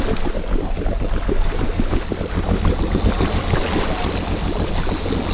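Charter fishing boat under way at trolling speed: the engine running with water rushing along the hull, a steady, rough rumble.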